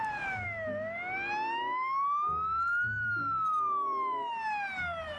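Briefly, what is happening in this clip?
Mercedes-Benz Sprinter ambulance's siren sounding a slow wail.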